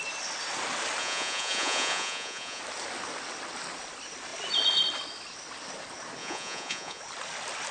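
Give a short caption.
Water gushing from a large irrigation pump's outlet pipe into a brick channel.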